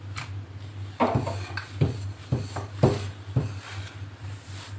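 Wooden rolling pin rolling out dough on a round rolling board: a series of knocks and rubbing strokes, roughly one every half second from about a second in, over a steady low hum.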